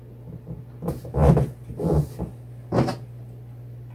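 Paper and tape being handled by hand on a T-shirt: a handful of short rustling, scraping sounds between about one and three seconds in, over a steady low hum.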